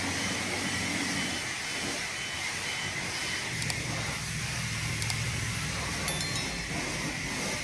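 Self-service car wash spray wand spraying steadily with a loud hiss, over a low hum.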